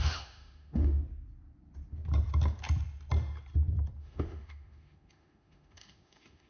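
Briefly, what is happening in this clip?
Cordless Milwaukee FUEL power driver backing out screws from the hoverboard's aluminium frame, in several short runs, each with a motor whine that rises and falls.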